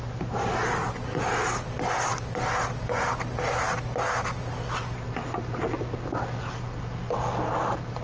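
Hand squeegee rubbing and scraping over vinyl wrap and its transfer paper in many short, faint strokes, with small clicks, as a vinyl stripe is pressed down onto a car body panel.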